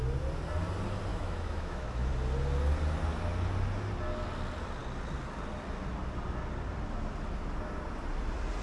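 Road traffic: motor vehicles passing and pulling away, over a steady low rumble, with a rising engine note now and then.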